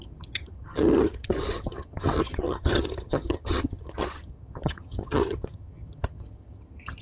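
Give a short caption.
Close-miked eating sounds of large red shrimp: shells cracked and peeled by hand, with crunching and wet chewing, in a dense string of sharp crackles and clicks.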